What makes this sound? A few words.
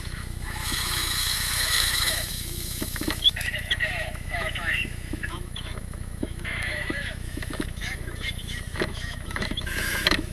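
firefighting gear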